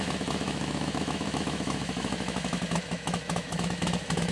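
Harley-Davidson motorcycle's air-cooled V-twin engine idling moments after being started, a steady low pulsing beat.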